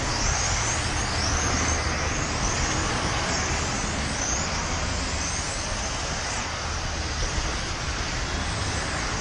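Several electric 1/10-scale on-road RC race cars lapping, their motors giving high whines that rise and fall again and again as the cars speed up and slow through the corners, over a steady background hiss.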